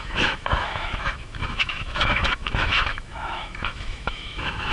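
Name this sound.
breathing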